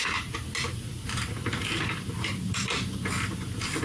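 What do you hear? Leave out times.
A hand ratchet clicking in short irregular runs with pauses, working bolts on the underside of the car.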